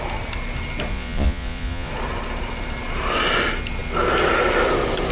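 A person breathing close to the microphone: a short sniff or intake about three seconds in, then a longer exhale, with a soft thump about a second in and faint clicks.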